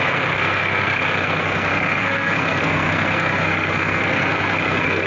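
Farmtrac tractor's diesel engine running at a steady, even speed.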